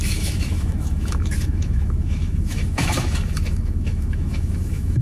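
Steady low hum in a car cabin, with a single sharp click about three seconds in and a louder thump just before the end.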